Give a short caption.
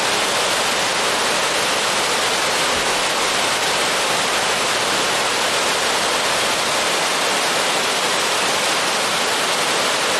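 Whitewater rushing through a river chute: a steady, even hiss and roar with no change.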